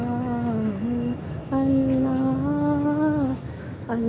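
A single voice humming long, held notes in a slow devotional chant, the same chant that elsewhere repeats "Allah". One note ends about one and a half seconds in, and a second, slightly rising note is held for nearly two seconds.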